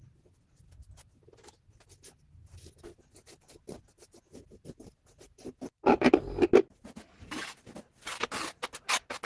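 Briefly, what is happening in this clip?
Steel trowel scraping and spreading tile adhesive across the back of a cut ceramic tile piece in many quick strokes.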